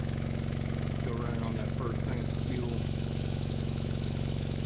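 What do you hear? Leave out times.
Small gasoline engine of a gold-prospecting suction dredge running at a steady speed and driving its pump, with water splashing out of the sluice box.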